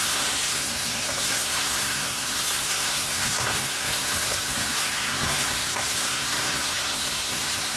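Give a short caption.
Shredded salted fish, onion and garlic sizzling in hot oil in a stainless steel pot while a wooden spoon stirs them, with scattered sharp knocks of the spoon against the pot.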